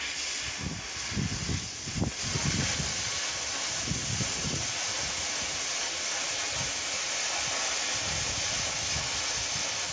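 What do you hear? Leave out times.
Hand-held plasma cutter, run at 38 amps on 75 psi air, cutting through steel plate.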